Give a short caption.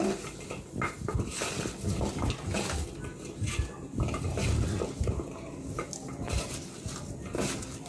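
Hands tossing and mixing floured okra strips in a stainless steel bowl: irregular light clinks and scrapes against the metal, with soft rustling of the coated okra.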